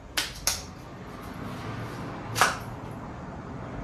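Plastic tub being handled and its lid pried open: two light clicks near the start, then a sharper snap about two and a half seconds in.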